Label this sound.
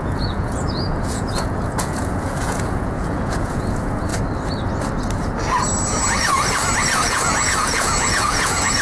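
ornithopter motor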